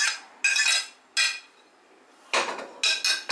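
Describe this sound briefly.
A metal fork scraping mashed banana off a ceramic plate into a stainless-steel mixing bowl: a series of short, sharp scrapes and clinks, about a dozen.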